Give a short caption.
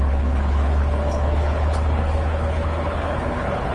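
Scania OmniCity single-deck bus heard from inside the saloon while driving along at speed: a steady engine and drivetrain drone with a deep rumble and a rising and falling whine over road and tyre noise.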